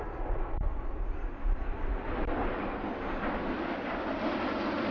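Jet noise from the Breitling Jet Team's Aero L-39 Albatros jets flying by. It swells about two seconds in and then holds loud and steady.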